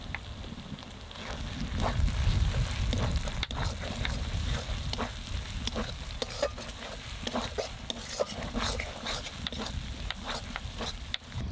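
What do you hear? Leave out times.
Onion and ginger-garlic-chilli masala with freshly added nut paste frying and sizzling in an aluminium kadai, stirred with a spatula that scrapes and taps against the pan again and again.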